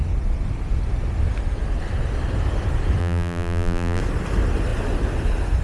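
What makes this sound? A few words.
wind and surf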